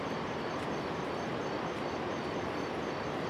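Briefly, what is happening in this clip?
Steady rushing outdoor background noise.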